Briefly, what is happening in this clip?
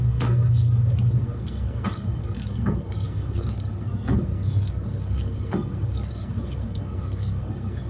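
Fingers mixing cooked basmati rice with dal on a steel plate.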